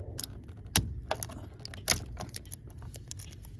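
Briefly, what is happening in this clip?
Electrical tape being stripped off a car door's wiring harness where it meets the rubber grommet, with the harness and grommet handled: irregular crackles and small clicks, with a few sharper snaps.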